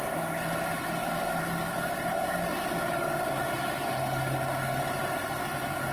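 A steady low droning hum made of several held tones, with a low tone that steps down in pitch about halfway through, like distant engine drone carried on the night air.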